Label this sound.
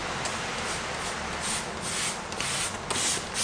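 spray bottle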